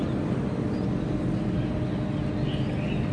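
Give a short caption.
Steady hum of rooftop air-conditioning condenser units over a low rumble.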